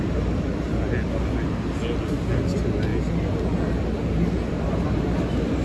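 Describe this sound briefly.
Steady low rumble of a large coach bus engine idling at the curb, under indistinct voices of people on the sidewalk.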